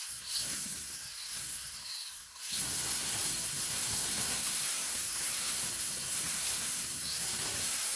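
Xpart 350 W corded electric drill running, unevenly and quieter at first, then jumping about two and a half seconds in to a steady full-speed run with a constant high whine.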